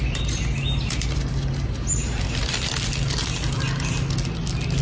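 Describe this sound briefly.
Thin plastic zip-top seed bag crinkling and rustling in the hands as seeds are picked out of it.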